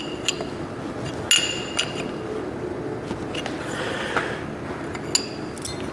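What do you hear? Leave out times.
Steel wrench clinking against the lathe compound's lock nuts as the compound is loosened to be swung to a new angle: a handful of sharp, separate metallic clinks with a short ring.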